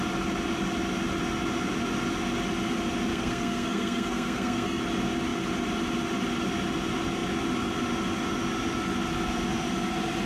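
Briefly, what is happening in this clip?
Adicomp WIND rotary screw air compressor running with a steady mechanical hum and whine.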